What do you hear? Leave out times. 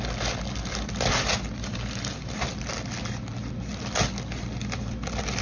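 Thin packaging wrap crinkling and rustling as it is handled and pulled open by hand.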